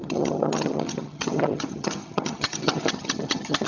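Paintball markers firing in quick, irregular strings of sharp pops, several shots a second.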